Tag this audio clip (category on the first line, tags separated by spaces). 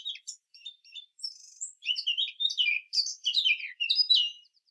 Sound effects > Animals
Bird birds blackcap chirp field-recording morning nature songbird